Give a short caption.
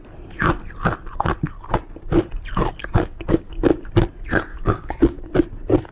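Crushed ice coated in matcha and milk powder being bitten and chewed close to a lavalier microphone.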